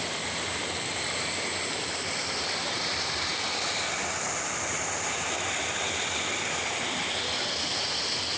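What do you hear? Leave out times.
Rocky stream rushing over a cascade between boulders.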